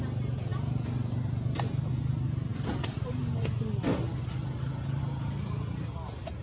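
A steady low engine hum runs under the whole stretch, with a few short squeaky calls and sharp clicks around the middle.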